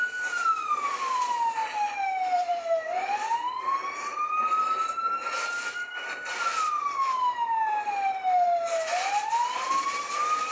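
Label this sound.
siren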